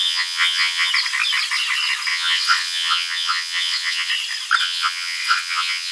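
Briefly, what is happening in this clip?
Chorus of frogs croaking, many rapid calls overlapping, with a thin steady high tone above them.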